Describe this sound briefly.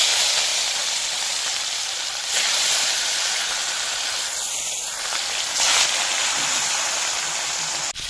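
Yellow spice-coated fish pieces sizzling as they deep-fry in hot oil in an iron kadai.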